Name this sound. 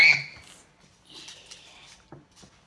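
child, slap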